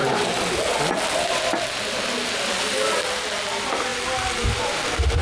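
Chicken and beef fajitas sizzling on a hot iron skillet, a steady hiss, with two sharp clicks about one and one and a half seconds in.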